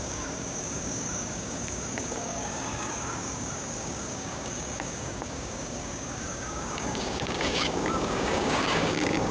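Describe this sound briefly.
A steady, faint, high-pitched insect chorus of crickets in the surrounding woods.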